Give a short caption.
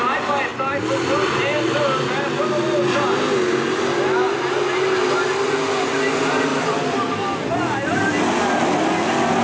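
Several dirt-track Modified race cars running laps together. Their engines are loud and continuous, the pitch rising and falling as they accelerate and lift.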